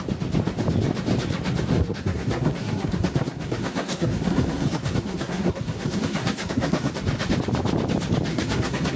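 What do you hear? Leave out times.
Steam-hauled train running, heard from an open carriage window: a loud, rapid, uneven clatter of exhaust beats, wheels on the rails and wind buffeting the microphone.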